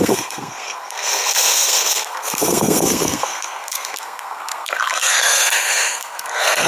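Footsteps walking through grass, with scattered light clicks and a steady hiss, broken by three short low muffled rushes: one at the start, one about two and a half seconds in and one near the end.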